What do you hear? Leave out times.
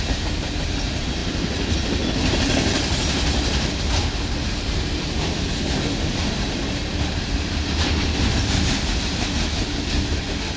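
Union Pacific coal train's hopper cars rolling past at speed close by: a steady rumble of steel wheels on rail with rapid clickety-clack, swelling and easing a little as the cars go by.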